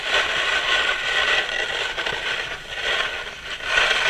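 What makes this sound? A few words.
snowboard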